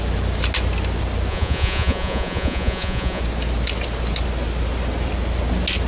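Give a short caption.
LEGO Technic plastic beams and pins clicking and snapping as they are pressed together and handled. There are several separate sharp clicks.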